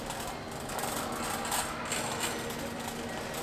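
Wire shopping cart being pushed across a hard store floor: a continuous dense clatter and rattle from its casters and metal basket.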